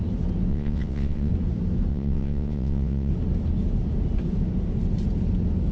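Steady low rumble inside the cabin of an Airbus A350-900 taxiing, its Rolls-Royce Trent XWB engines at low thrust and the plane rolling slowly on the taxiway.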